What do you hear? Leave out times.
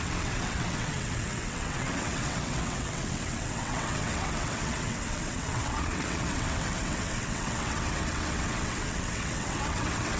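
Concept2 air rowing machine being rowed hard.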